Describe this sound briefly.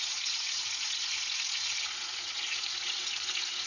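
Melted butter frying in a glass baking dish on a gas burner: a faint sizzle that builds steadily.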